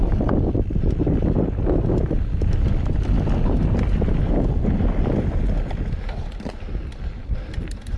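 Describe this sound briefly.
Mountain bike ridden along a trail, with wind buffeting the microphone and rattling and clicking from the bike.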